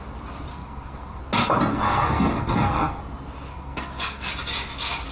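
A frying pan clanks sharply about one and a half seconds in, followed by a spatula scraping and rubbing against the pan as the omelette is worked loose, lighter scraping near the end.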